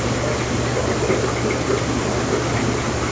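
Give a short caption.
Aquarium water circulation running: a steady rush of water with a low hum underneath.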